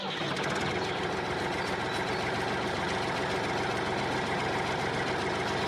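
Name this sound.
motor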